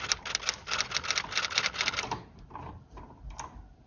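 A quick run of sharp clicks, about seven a second for two seconds, then a few fainter, scattered clicks.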